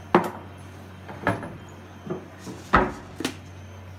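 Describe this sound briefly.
A handful of sharp knocks and clicks at irregular intervals, typical of household or kitchen clatter, over a steady low hum.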